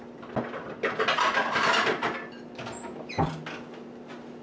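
Dishes clattering as a plate is taken out of a kitchen cupboard, a busy rattle of crockery about a second in, then a single knock.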